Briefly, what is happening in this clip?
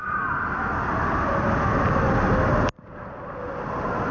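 Waterfall pouring from a cave roof into a pool, a steady heavy rush of falling water.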